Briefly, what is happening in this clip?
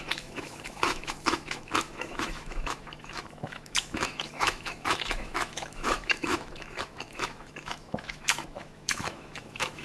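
Close-up chewing and biting of spicy tteokbokki with rice cakes, fish cakes and boneless chicken feet in thick sauce: a steady run of short, wet clicking mouth sounds.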